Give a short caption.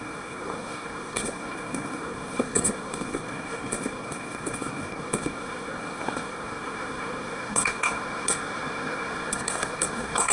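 Computer keyboard keystrokes, sparse and irregular.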